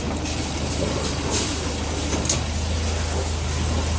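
Kent 28 motorboat's engine idling with a steady low hum, with a few light clicks on top.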